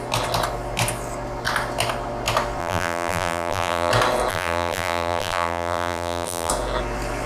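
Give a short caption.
Computer keyboard keys clicking irregularly, one keystroke after another, as a password is typed, over a steady low hum.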